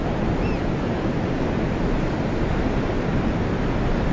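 Ocean surf breaking and washing on a beach: a steady, dense rush of waves. A single brief high chirp sounds about a second in.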